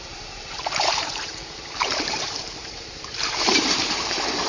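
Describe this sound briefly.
Pond water splashing and sloshing in irregular bursts as a person wades and plunges under the surface to grab fish by hand.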